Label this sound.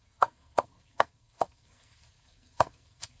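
cleaver chopping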